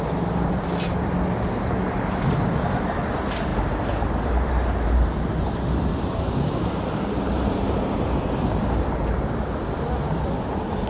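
Steady city traffic at an intersection: car engines and tyres passing, a low rumble that swells as a vehicle goes by about halfway through, with a few short sharp clicks.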